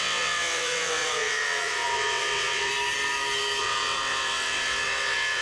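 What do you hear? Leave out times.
Handheld angle grinder.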